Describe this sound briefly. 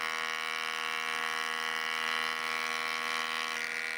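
Combination jointer-planer woodworking machine with a side boring chuck running, a steady motor hum and whine.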